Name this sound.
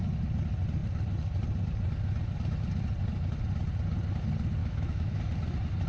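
wind noise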